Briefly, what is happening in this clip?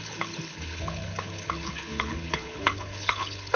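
Chopped onion sizzling in melted butter in a stainless steel saucepan as it is tipped in and stirred with a wooden spoon, the spoon knocking sharply against the pot many times. The sizzle eases off somewhat as the stirring goes on.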